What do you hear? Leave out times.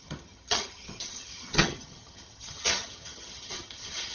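Scattered knocks and thumps of a toddler playing with a latex balloon on a hardwood floor.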